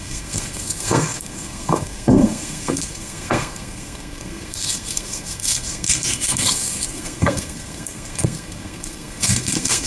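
Large kitchen knife cutting raw chicken drumsticks on a plastic cutting board. The blade knocks against the board at irregular moments, with stretches of slicing and tearing through skin and meat in between.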